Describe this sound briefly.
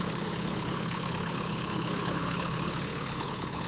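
JCB backhoe loader's diesel engine running and working under load, rising and easing in strength as the front bucket pushes and levels dirt.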